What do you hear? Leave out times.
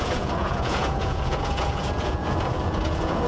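Mitsubishi Lancer Evolution VIII rally car driven hard, heard from inside the cabin: the turbocharged 2.0-litre four-cylinder's note rises and falls with the revs over constant road and drivetrain noise.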